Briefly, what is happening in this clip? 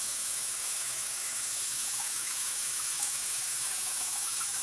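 Bathroom sink tap running steadily.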